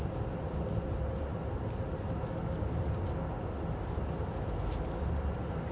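Car driving on town streets: steady low engine and road rumble with a faint steady hum.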